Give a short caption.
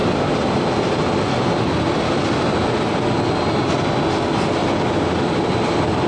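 Machinery of a nonwoven needle-punching production line running steadily: a constant mechanical noise with a steady hum, no pauses or changes.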